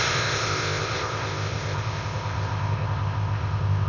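A long, slow breath blown out in a breathing exercise: a steady breathy hiss that fades away near the end.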